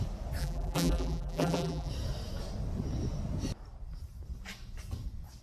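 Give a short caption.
Dull thuds of a small child jumping and landing on soft foam plyo boxes and a floor mat.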